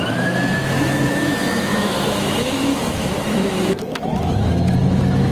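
Electric drive motor of a converted Glastron Bayflite V174 speedboat spinning up under throttle: a rising whine that levels off into a steady high tone over a low hum. About four seconds in it changes abruptly to a louder, lower steady drone from the motor and hull running at speed.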